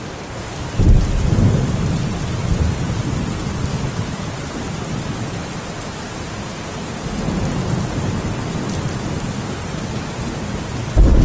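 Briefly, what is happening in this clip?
Heavy rain falling steadily through a thunderstorm, with thunder.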